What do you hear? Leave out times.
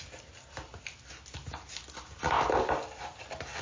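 Hardened baking soda chunks crunching as they are bitten and chewed.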